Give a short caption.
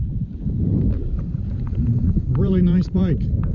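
Wind buffeting the microphone with the rumble of bicycle tyres rolling on a paved path, a loud, steady low rush.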